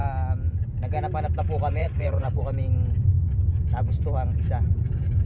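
A man talking inside a moving car, over the car's steady low road and engine rumble in the cabin.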